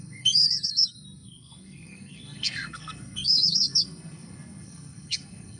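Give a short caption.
Oriental magpie-robin singing: two short bursts of rapid, wavering warbled notes, with single sharp chip calls before, between and after them.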